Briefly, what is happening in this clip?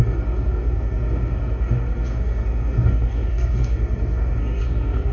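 A steady low rumble in the background.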